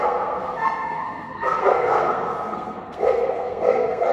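A dog barking several times, a second or two apart, each bark ringing on and fading slowly in the echo of a large hall.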